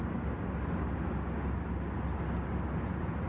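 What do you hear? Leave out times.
Steady, unbroken drone of jet engines and rushing air in the passenger cabin of an Airbus A319 in cruise, heard from a seat.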